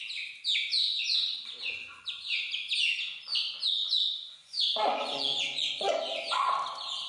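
Aseel chicks, about 20 days old, peeping loudly and continuously in a quick run of short falling chirps, about four or five a second. The speaker describes the chicks as frightened while their mother is held. From about four and a half seconds in, lower, longer calls join the peeping.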